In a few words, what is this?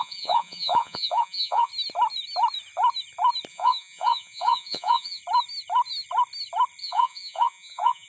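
animal call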